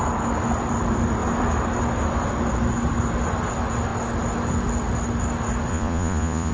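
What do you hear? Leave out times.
Insects trilling in a high, steady, unbroken chorus, with a low steady hum and a faint low rumble underneath.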